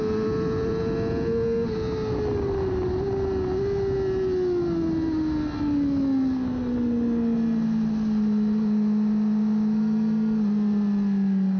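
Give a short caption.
Yamaha R6 inline-four sport-bike engine heard from onboard: revs drop under braking.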